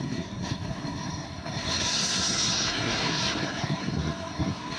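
Align 450-size electric RC helicopter with a flybarless rotor head spooling up and lifting into a hover: a steady whine over the rush of the spinning rotor blades, the blade noise loudest from about two seconds in.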